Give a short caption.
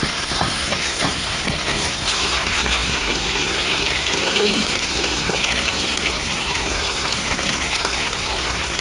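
Sliced onion frying in hot oil in a disco (plow-disc pan).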